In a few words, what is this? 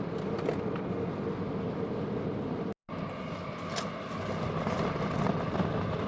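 car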